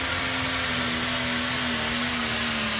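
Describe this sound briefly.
Turbocharged diesel engine of a light pro stock pulling tractor running at full throttle under load as it drags the sled down the track.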